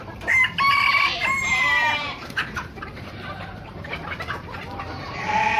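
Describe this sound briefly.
Fancy chicken roosters crowing.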